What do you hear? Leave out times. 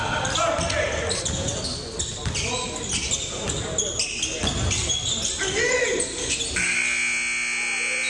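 Basketball scrimmage on a hardwood court in a large gym: a ball bouncing, short sneaker squeaks and players' voices, all echoing.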